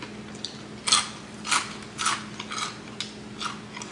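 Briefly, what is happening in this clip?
Crunchy Flamin' Hot Cheetos being bitten and chewed close to the microphone: irregular clusters of sharp crunches with pauses between mouthfuls, over a low steady hum.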